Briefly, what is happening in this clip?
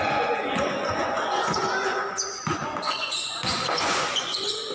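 Basketball dribbling and bouncing on a hard court, the thuds echoing in a large covered hall, with players shouting to each other during play.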